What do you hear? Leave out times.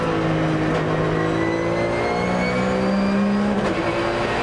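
2009 Porsche 997.1 GT3 Cup's 3.6-litre flat-six race engine heard from inside the stripped cabin, accelerating hard through the gears: the pitch climbs, drops at each gear change and climbs again several times.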